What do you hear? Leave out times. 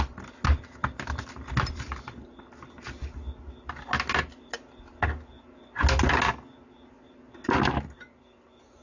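Sharp clicks and knocks of plastic and circuit-board parts being handled and fitted together on a Ninebot Segway Mini battery pack. The clicks are scattered.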